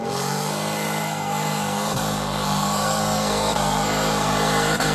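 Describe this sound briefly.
Off-road 4x4's engine revving hard under load, its pitch wavering up and down.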